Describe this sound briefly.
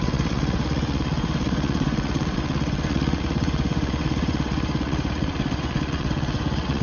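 The gas engine of a Woodland Mills portable bandsaw mill runs steadily at low speed.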